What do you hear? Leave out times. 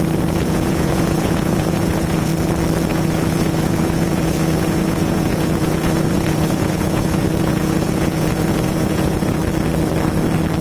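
DJI Phantom quadcopter's motors and propellers running with a steady hum, heard up close from the GoPro mounted on the drone.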